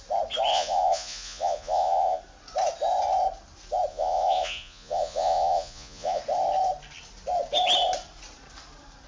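Spotted dove cooing over and over, a run of low two-part coos about one a second. Brief high chirps from other small birds come in a few times.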